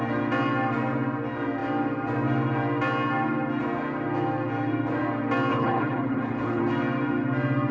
Bruxelles, Belgique - Cathedral bells ringing
On the national day fest, ringing of all the small bells. The big bell Salvator, located on the north tower, doesn't ring at this moment. Recorded inside the tower. Thanks to Thibaut Boudart for precious help to record these bells.
~~~Before the bells ringing, there's the automatic hour chime.
Place Sainte-Gudule, Bruxelles, Belgium, 21 July 2013